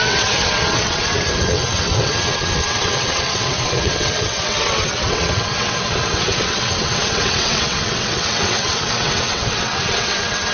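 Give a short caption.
3D-printed Mavic-clone quadcopter's motors and propellers spinning up and flying.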